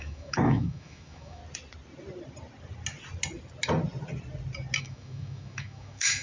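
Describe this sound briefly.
Scattered metal clicks and knocks of hand tools on a blender motor as the coupler is worked off the armature shaft with locking pliers.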